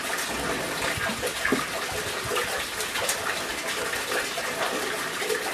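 Steady running water, with a few light clicks over it.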